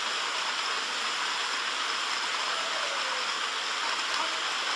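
Steady rushing noise of dogs running flat out on wooden-slat treadmills, the slats and rollers turning continuously under their feet.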